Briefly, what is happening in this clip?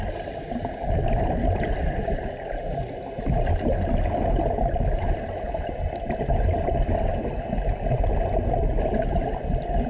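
Muffled underwater rumble picked up through a submerged camera housing, with the gurgle of divers' air bubbles rising around it.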